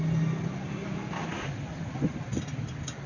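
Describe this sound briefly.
Street traffic: a steady low hum of passing motor vehicles.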